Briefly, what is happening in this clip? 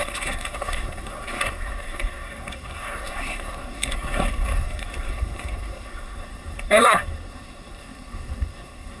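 Dirt bike rolling slowly down a rocky trail, heard from a helmet camera: a steady rumble and scuffing with scattered knocks and rattles over the stones, with wind on the microphone.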